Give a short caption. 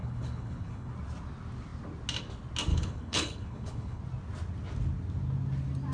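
Tools and metal parts clinking and clanking during a motorcycle shock swap.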